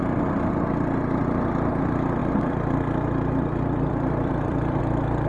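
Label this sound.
snowblower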